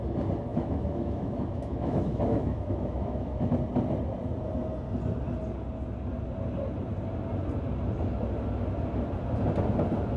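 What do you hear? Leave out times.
Yokohama Municipal Subway 3000A train running at speed, heard from inside the car: wheels rumbling on the rails, with steady tones from its Mitsubishi GTO-VVVF traction motors that shift slightly in pitch.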